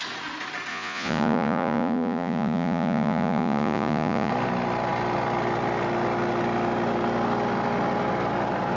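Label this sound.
car engine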